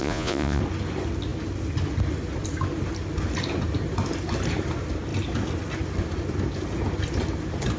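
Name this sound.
liquid pouring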